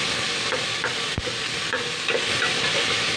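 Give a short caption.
Chopped onion, garlic and tomatoes sizzling steadily as they sauté in a hot aluminium pot. A wooden spatula stirs through them, with small scattered clicks and scrapes against the pot.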